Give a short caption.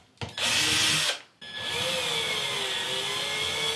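Cordless drill/driver running in several runs with short pauses, boring into and fastening a mounting plate to the side panel of a bathroom vanity.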